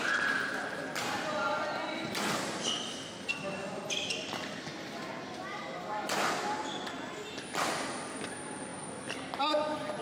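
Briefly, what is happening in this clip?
Badminton rally in a large hall.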